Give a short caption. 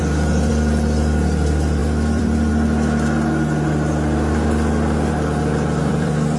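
Boring machine running steadily as its rotating boring bar cuts the inside of a large steel ring: a loud, even hum with several steady tones.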